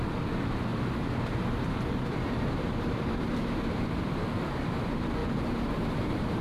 Taipei Main Station, Taiwan - in the station platform
in the station platform, The train travels
Taipei City, Taiwan, March 2017